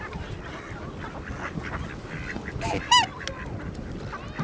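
Black swans calling at close range: a scatter of soft calls, and one loud, short, high-pitched call about three seconds in.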